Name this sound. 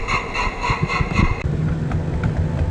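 model train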